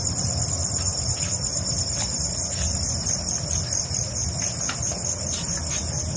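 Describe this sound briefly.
A night chorus of crickets: a steady, rapidly pulsing high trill.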